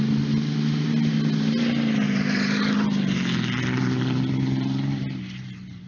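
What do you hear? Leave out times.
Full-size pickup truck engine running hard as the truck launches across grass, spinning its tyres.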